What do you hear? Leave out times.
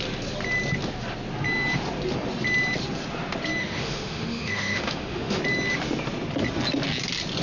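A car's reverse-gear warning beeping in the cabin.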